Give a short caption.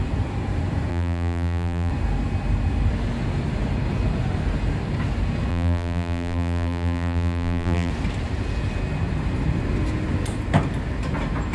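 A wheeled steel bread rack loaded with dough rolled by hand, rattling over a steady low rumble.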